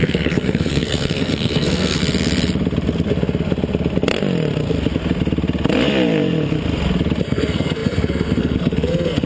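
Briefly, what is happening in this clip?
Dirt bike engine revving up and falling back over and over as the throttle is worked and gears change while riding a motocross track, picked up by a helmet-mounted camera.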